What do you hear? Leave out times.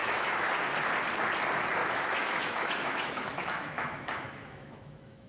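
An audience of schoolchildren applauding.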